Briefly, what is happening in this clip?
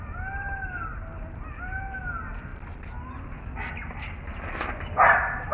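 Cats scuffling and calling: three short meows that rise and fall.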